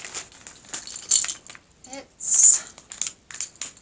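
A LEGO minifigure mystery-pack foil bag being crinkled and torn open by hand: a run of short crackles and rustles, loudest in one scrunching burst a little past halfway.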